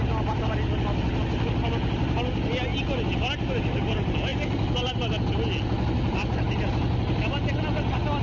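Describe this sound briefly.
A motorboat's engine running steadily and loudly, a constant low hum under the boat, with people's voices talking over it.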